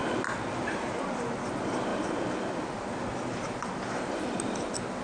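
A few small clicks and taps of parts and tools on a Daiwa Steez SV TW baitcasting reel being taken apart, the sharpest click about half a second in, over a steady hiss.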